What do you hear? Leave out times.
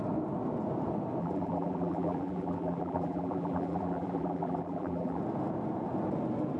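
Steady cabin noise inside a Boeing 777-300ER in descent: the even, low rush of air streaming past the fuselage mixed with the hum of its GE90 engines, heard from a window seat.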